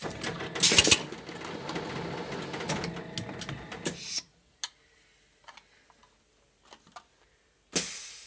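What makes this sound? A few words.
blow moulding machine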